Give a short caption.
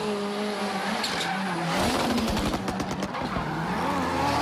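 Ford Fiesta rally car drifting: the engine revs up and down while the tyres squeal and skid.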